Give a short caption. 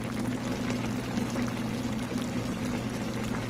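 Coconut-milk sauce simmering in a pan of fish and vegetables, bubbling steadily with many small pops, over a steady low hum.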